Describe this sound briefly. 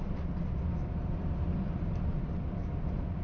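Volvo FH540 truck's six-cylinder diesel running steadily at highway cruise, with a constant low drone of engine and road noise.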